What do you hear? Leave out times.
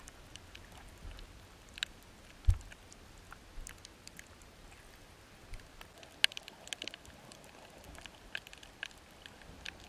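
Underwater ambience heard below the surface of a reef.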